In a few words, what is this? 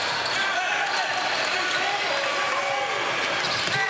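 basketball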